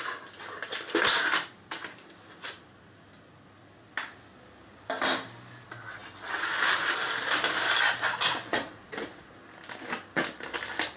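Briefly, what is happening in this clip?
Metal springform pan clinking and clattering as it is unlatched and handled, with sharp knocks and stretches of crinkling aluminium foil as the cake on its foil is moved onto a plate.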